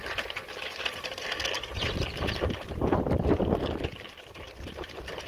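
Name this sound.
wind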